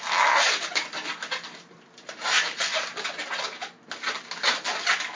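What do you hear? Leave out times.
Inflated 260 latex modelling balloons being twisted into bubbles by hand, the rubber rubbing and squeaking against itself in irregular bursts.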